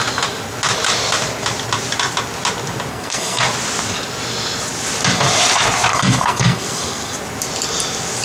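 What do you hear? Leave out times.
Irregular clicks and taps of hard plastic and small screws being handled as the back cover is fitted onto a Corvette CJ2 HVAC control module's black plastic case and its screws are set in place.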